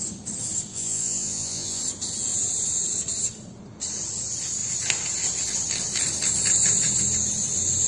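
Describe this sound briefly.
Aerosol spray paint can hissing in long sprays, with many short breaks where the nozzle is let go.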